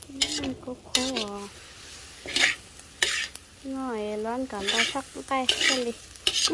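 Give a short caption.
Metal spatula scraping and knocking against a metal wok in quick, irregular strokes, over a steady sizzle of glass noodles and minced pork frying.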